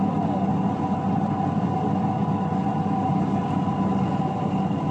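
Off-road race buggy engine idling steadily.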